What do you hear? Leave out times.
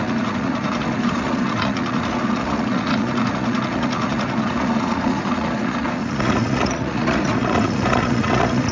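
Drill press running as a twist bit drills out the base of a brass 30-06 rifle casing held in a vise.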